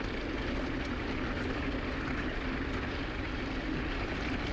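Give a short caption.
Mountain bike tyres rolling over a gravel dirt track, with wind buffeting the handlebar-level camera microphone.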